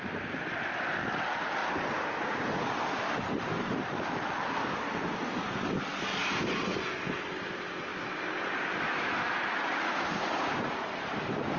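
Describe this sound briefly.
Wind buffeting the microphone over small waves washing up a sand-and-shingle beach.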